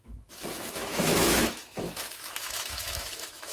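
Clear plastic garment bag crinkling and rustling as it is picked up and handled, loudest about one and a half seconds in, then quieter rustling.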